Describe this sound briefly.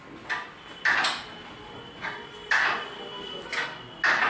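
A series of sharp knocks and clinks at irregular intervals, about eight in all, each ringing briefly, from a carpenter working on the metal fittings of a lift-up bed.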